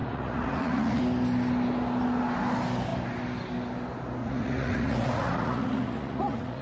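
Road traffic: a steady engine hum with a rushing sound that swells twice as vehicles pass.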